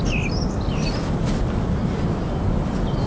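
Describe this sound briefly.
Small birds chirping and twittering in quick runs of short high notes, over a steady outdoor hiss.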